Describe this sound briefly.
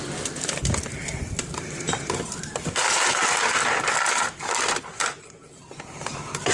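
Ice cubes clattering and rattling against each other and a plastic freezer ice bin as a hand scoops through them, in several bursts.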